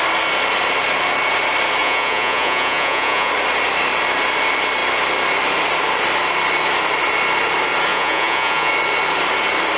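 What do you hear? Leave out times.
Small gasoline engine of a homemade bandsaw mill running steadily, with a faint steady whine above it.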